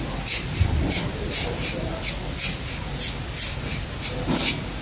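Felt-tip permanent marker stroking across sketchbook paper in quick, short lines, about three faint scratches a second.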